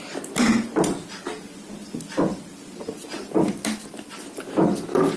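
A few scattered clicks and light knocks: scissors snipping the excess tie off a ceiling fan stator's bundled lead wires, and the stator being handled on the table.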